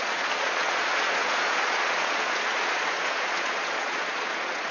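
Large audience applauding, swelling in the first second and slowly dying away toward the end.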